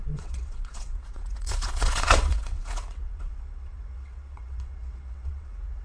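A foil hockey-card pack wrapper being torn open and crumpled, a dense crinkling tear about one and a half seconds in that lasts just over a second, with a few shorter crinkles before it and faint rustling of cards afterwards.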